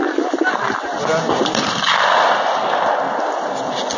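A single gunshot, one sharp crack a little before the middle, with people talking in the background.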